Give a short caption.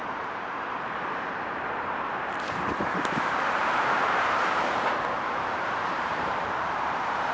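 Steady noise of dense multi-lane highway traffic: tyre noise and engines of cars and tractor-trailers passing below, swelling and easing as vehicles go by.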